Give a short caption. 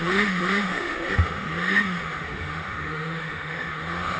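Ski-Doo Summit XP 800 two-stroke snowmobile engine running under way through deep snow, its revs rising and falling over and over.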